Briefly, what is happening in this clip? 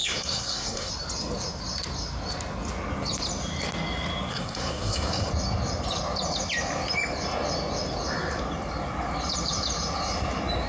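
Small birds chirping and calling repeatedly, short high notes scattered through, over a quiet steady background.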